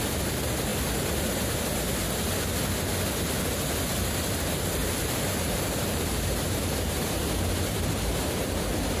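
Heavy waterfall pouring into a rock pool: a steady, unbroken rush of water.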